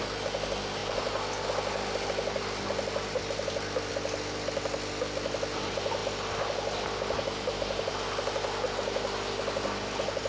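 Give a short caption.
A steady mechanical hum made of several steady tones.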